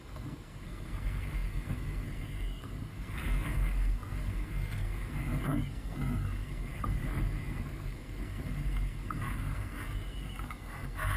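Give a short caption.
Wind rumbling on the microphone and water against a kayak's hull, with scattered knocks and clicks from handling the fishing rod and gear.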